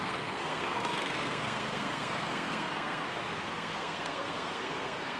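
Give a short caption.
Steady hiss of city traffic and street ambience with no distinct events.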